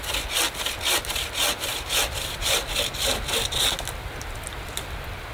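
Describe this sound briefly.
Hand frame saw cutting through a log in quick, even back-and-forth strokes, rasping through the wood.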